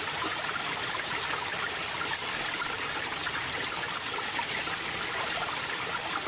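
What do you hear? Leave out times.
Running water trickling steadily, with a small songbird calling over it.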